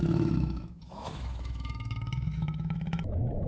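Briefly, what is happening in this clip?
Leopard sawing call.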